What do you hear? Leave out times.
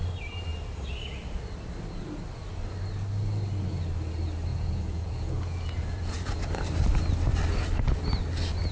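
Woodland ambience.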